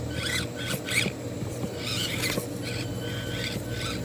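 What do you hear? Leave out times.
Axial SCX24 mini RC crawler's small electric motor and gears running as it crawls over dirt and stones, with birds chirping throughout.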